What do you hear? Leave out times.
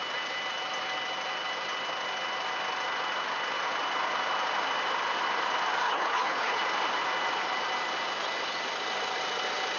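Mechanical bells of a Dutch automatic half-barrier level crossing ringing steadily while the barriers are down, warning of an approaching train.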